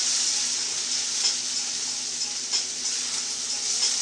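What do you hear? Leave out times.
Bell peppers and vegetables sizzling in butter in a skillet.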